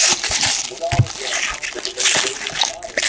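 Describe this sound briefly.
Foil trading-card pack wrappers being torn open and crumpled by hand: crinkling and crackling foil that comes in bursts, with brief lulls between packs.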